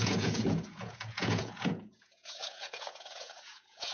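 Handling noise: a clear plastic sheet and paper rustling and rubbing in irregular bursts for about two seconds, then a fainter scraping.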